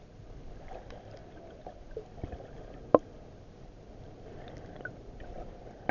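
Muffled underwater sound through an action camera's waterproof housing: a low wash of water with scattered sharp clicks, the loudest about three seconds in and another near the end.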